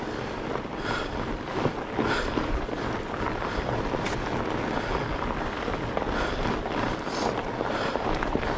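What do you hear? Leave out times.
Fat bike riding over a frozen, rutted snow trail: a steady rush of tyre and wind noise, broken by frequent crackling clicks and knocks.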